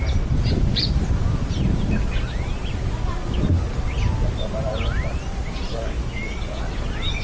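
A feeding flock of small birds, red-cowled cardinals among them, chirping: many short chirps and quick rising whistled calls overlap without a break, over a steady low rumble.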